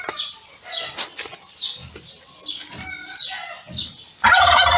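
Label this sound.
kitten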